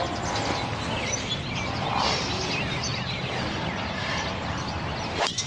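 A golf club striking a ball: one sharp crack about five seconds in, over steady outdoor background noise.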